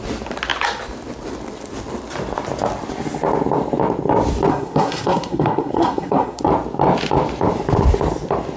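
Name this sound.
spray bottle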